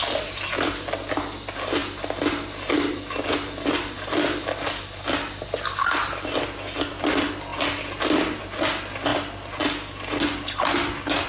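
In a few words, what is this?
ice chewing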